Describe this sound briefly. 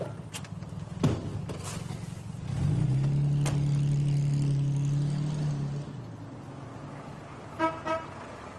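A car door shuts with a thump.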